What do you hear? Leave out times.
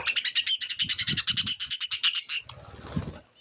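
A flock of budgerigars chirping and chattering while feeding, in many short high calls.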